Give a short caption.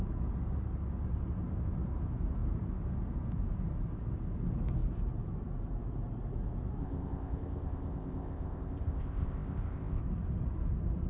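Audi 3.0 TDI V6 diesel pulling steadily under load while towing a heavy trailer, heard from inside the cabin. The engine drone mixes with road noise at constant revs, with no change in pitch.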